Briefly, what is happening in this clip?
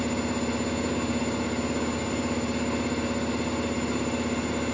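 Indesit front-loading washing machine on a fast spin: the motor and drum give a steady, even hum with a whine running through it.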